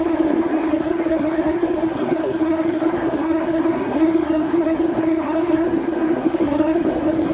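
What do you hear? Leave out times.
BC Ferries MV Salish Eagle's onboard machinery running.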